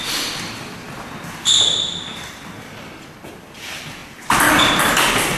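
Table tennis ball being hit and bouncing: a sharp ping at the start and another about one and a half seconds in, then a busier stretch from about four and a half seconds in as a rally starts, with another ping over a steady rustle.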